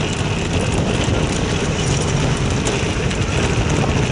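Bullock cart rolling along a paved road: a steady rattle and rumble from its wheels and frame.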